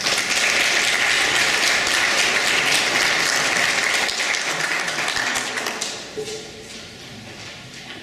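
Audience applauding, strong for about six seconds and then dying away.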